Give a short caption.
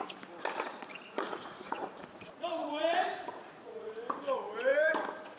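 Tennis practice on a court: repeated sharp knocks of rackets striking balls and balls bouncing at an irregular pace.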